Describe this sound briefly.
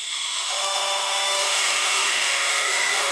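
Small carbide turning tool hollowing out the inside of a wooden box blank spinning on a lathe: a scraping cut.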